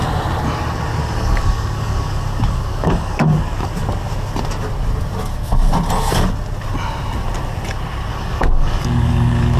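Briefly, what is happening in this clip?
A vehicle engine running steadily at idle, with scattered knocks and clattering bursts as scrap metal is handled and loaded.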